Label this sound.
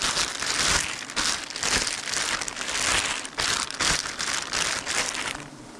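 bees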